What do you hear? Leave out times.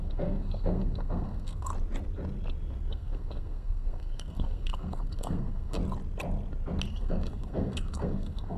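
A person chewing a mouthful of chicken and naan close to the microphone.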